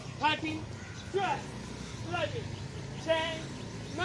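A person's voice giving short, falling-pitched calls about once a second, in the rhythm of exercisers doing jump-squat reps.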